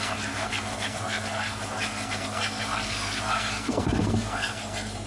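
Hot frying oil with cornstarch stirred in, sizzling and crackling in a pan as chopsticks stir it, over a steady low hum. A short loud knock comes about three and a half seconds in.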